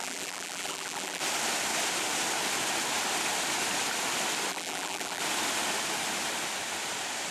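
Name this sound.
stream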